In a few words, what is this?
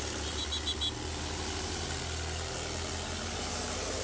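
tractor engine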